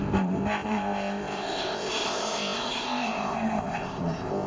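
Autocross race car engine under hard throttle: its pitch climbs about a second in, holds high and steady, then drops off near the end as the driver lifts.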